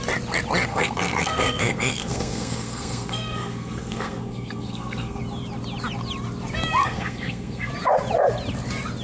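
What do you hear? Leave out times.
Chickens clucking and calling.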